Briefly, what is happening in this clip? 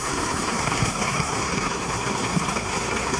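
Coleman 530 pressurized white-gas stove burning at full open, a steady, even rushing sound. The burner has just been lit and is still warming up, with the flame burning tall and erratic.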